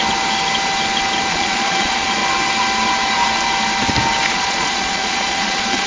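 Steady electrical hiss with several faint, constant high whine tones, like a recording's noise floor from a computer setup, with a couple of faint clicks.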